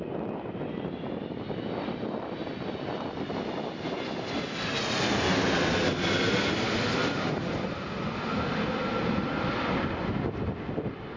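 Boeing 777-200ER on final approach, gear down, passing low overhead. The noise of its two turbofan engines builds to a peak about halfway through, with a whine that slides down in pitch as it goes over, then fades as the jet flies away.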